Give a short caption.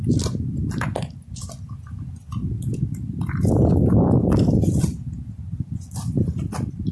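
Rustling of nylon straps and scattered sharp clicks as a vest's straps and buckles are fitted on a goat.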